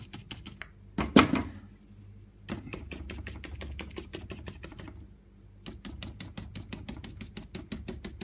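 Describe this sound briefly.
Stiff, scratchy bristle brush dabbing acrylic paint onto canvas.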